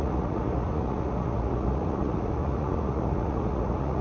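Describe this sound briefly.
Car cruising at highway speed: a steady low rumble of tyre, road and engine noise.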